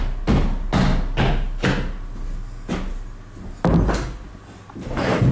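A run of knocks and thuds, about two a second at first, then a few more spaced out.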